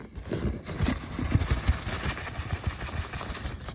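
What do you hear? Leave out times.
Hands rummaging through loose polystyrene foam packing beads in a cardboard box: a dense, continuous rustling of the beads shifting, with many small clicks.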